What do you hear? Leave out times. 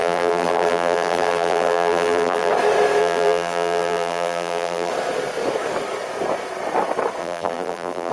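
Motorcycle engine running under way.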